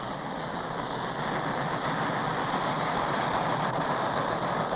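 Norfolk & Western A-class articulated steam locomotive and its train running past, a steady rush of noise that grows slowly louder.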